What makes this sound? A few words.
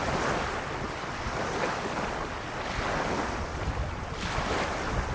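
waves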